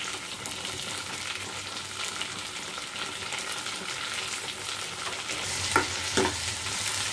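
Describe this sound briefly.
Chopped tomatoes and onions sizzling in hot oil in a non-stick kadai.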